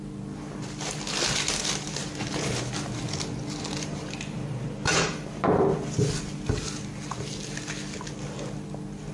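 Dry birch bark crinkling and rustling as it is handled, with one sharp click about halfway through.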